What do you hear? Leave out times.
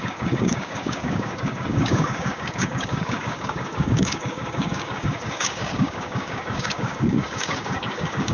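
Uneven low rumble on a small outrigger fishing boat at sea, surging irregularly, with a few light clicks.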